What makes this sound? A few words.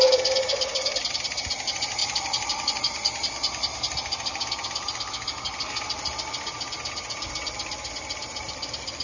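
model train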